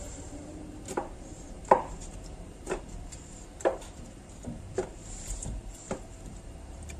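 Knife chopping on a cutting board: faint single strikes about once a second.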